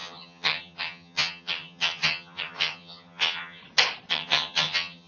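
Chalk writing on a blackboard: a quick, uneven run of short, sharp tapping strokes, about three a second.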